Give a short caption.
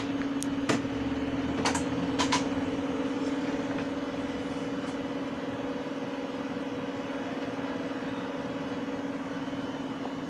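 HP Color LaserJet printer running a print job, a steady motor hum.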